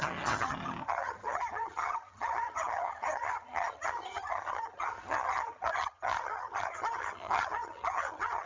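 A pack of Old English Sheepdogs barking and yipping over one another, several short, high barks a second.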